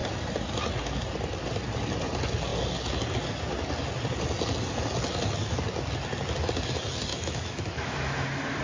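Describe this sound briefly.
HO scale model trains running on the layout: steady rolling and whirring of the cars and locomotive on the track.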